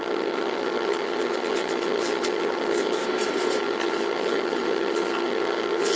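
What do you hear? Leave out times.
Small scraping and clicking sounds of a utensil stirring thick lip gloss base and teal pigment powder in a bowl, scattered irregularly over a steady hum.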